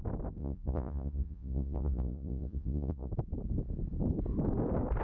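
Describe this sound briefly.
Wind buffeting the camera microphone in uneven gusts, a loud, rough rumble.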